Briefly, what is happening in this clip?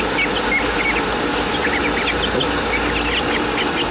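Chickens making many short, high-pitched cheeps and soft clucks, scattered irregularly, over a steady low hum.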